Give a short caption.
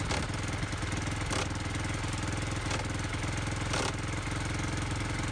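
Quadzilla 450 quad bike's single-cylinder four-stroke engine running steadily, with a few sharp clicks scattered through.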